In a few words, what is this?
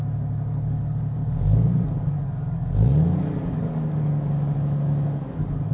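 car exhaust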